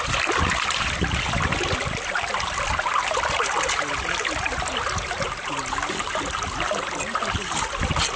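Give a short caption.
Shallow stream running and trickling steadily, with a few sharp knocks of a cleaver striking a wooden chopping board.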